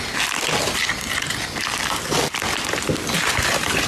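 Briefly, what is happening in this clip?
Dense, loud crunching and crackling as hands squeeze and pull apart slime coated in a crunchy yellow crust.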